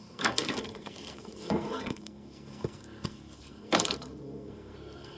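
A few short clicks and rustles of hands and a cloth working at the truck's window frame, wiping it down with isopropyl alcohol before the stick-on wind deflector goes on. A faint steady low hum runs underneath.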